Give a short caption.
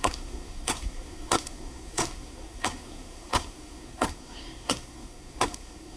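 Schrade SCHF10 survival knife chopping into a wet log.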